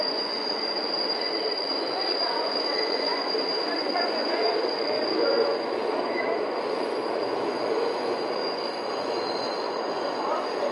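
A New York City subway train running at speed, heard from inside the car near the end door: a dense steady rumble of wheels on rail, with a steady high-pitched wheel squeal that fades out near the end.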